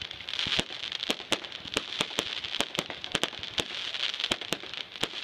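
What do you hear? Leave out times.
Fireworks display finale.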